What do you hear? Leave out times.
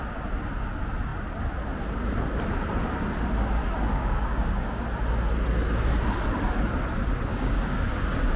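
Street traffic: cars driving past on a multi-lane city road, a steady rumble and tyre hiss that swells several times as vehicles go by.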